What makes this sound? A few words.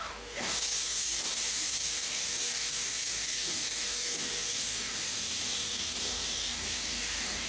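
hiss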